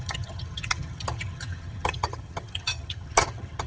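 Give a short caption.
Metal spoons clinking and scraping against a metal wok and ceramic plates while eating, in scattered light ticks.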